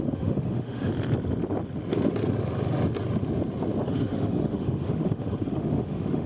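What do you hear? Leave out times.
Running engine and road noise of a moving vehicle, with wind buffeting the microphone, steady throughout.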